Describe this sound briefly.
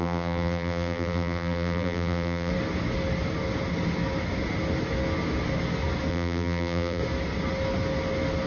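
Westinghouse escalator with a Baldor drive motor running steadily while being ridden down: a continuous low mechanical rumble with a steady hum.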